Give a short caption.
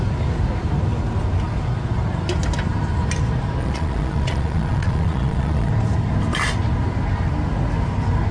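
Steady low rumble of street traffic, with a few short sharp clinks and knocks of metal pots and cooking utensils scattered through.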